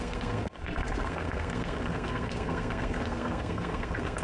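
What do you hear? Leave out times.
Spinach curry (palak thongba) boiling hard in a stainless steel pot, a steady bubbling.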